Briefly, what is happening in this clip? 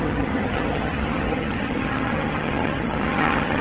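Airbus A380-800's four Rolls-Royce Trent 900 turbofans at takeoff-climb power: a steady, deep jet roar as the airliner climbs away after takeoff.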